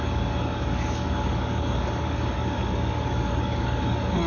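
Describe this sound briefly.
Steady low background hum with a few faint clicks and light taps.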